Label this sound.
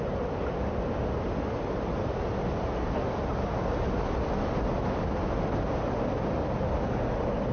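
vehicle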